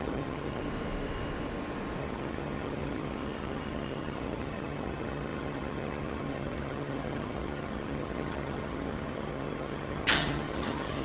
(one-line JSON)
{"title": "Wythe Av/S 5 St, Brooklyn, NY, USA - Returning Home from Work during Covid-19", "date": "2020-03-26 14:15:00", "description": "Returning home from work during Covid-19.\nSounds of the M train, mostly empty.\nZoom h6", "latitude": "40.71", "longitude": "-73.97", "altitude": "12", "timezone": "America/New_York"}